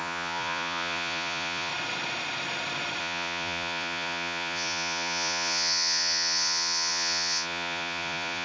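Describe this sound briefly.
Wood lathe running with a steady whine while a hand-held turning tool cuts a series of grooves into a spinning wooden spindle.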